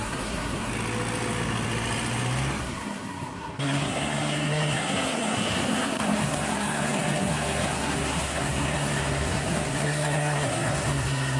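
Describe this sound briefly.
Kubota tractor's diesel engine running under load as it pulls a rotary tiller through wet paddy mud, its note rising and falling.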